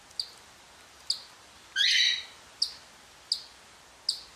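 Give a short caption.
A newly hatching cockatiel chick, still partly inside its shell, peeping.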